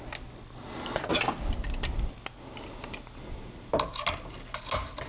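Scattered small clicks and metallic taps of steel hemostats and fingers working at the fuel line between the tanks of a Husqvarna 550 XP chainsaw. A sharper knock comes about four seconds in and another about a second later.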